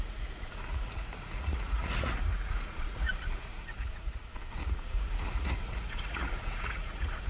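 Shallow river water sloshing around someone wading, with a few brief sharp sounds about two, five and a half and six seconds in, over a steady low rumble on the microphone.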